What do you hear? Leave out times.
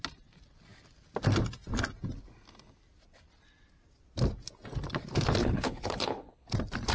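A rubber-mesh landing net with a hooked bowfin tangled in it being handled over a plastic kayak: irregular knocks and rattles of the net's metal frame and tackle against the hull.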